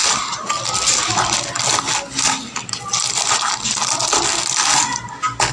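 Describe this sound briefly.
A packet crinkling and rustling as it is handled, in quick irregular crackles.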